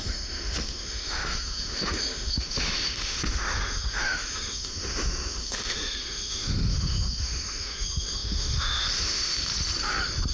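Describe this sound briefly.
Steady, high-pitched chorus of insects, with irregular low thumps and brushing of someone walking through vegetation, and scattered short chirps.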